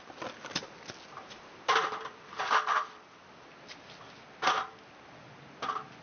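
Clicks, knocks and clatter as a folding camp table is opened and stood up, then a plastic water jug and a drink cooler are set down on its top. The knocks come in short clusters, a few with a brief ring.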